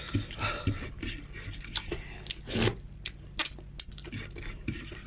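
Close-up wet mouth sounds of a person eating rice by hand: a string of sharp lip smacks and finger-sucking clicks, the loudest a little before the middle.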